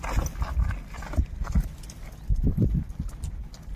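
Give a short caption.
Irregular footsteps on dry, hard dirt ground, mixed with a low rumble like wind on the microphone.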